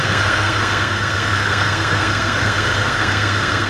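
Cockpit drone of a PAC Cresco agricultural turboprop in level flight: a steady low hum from the engine and propeller with the hiss of airflow over it, unchanging throughout.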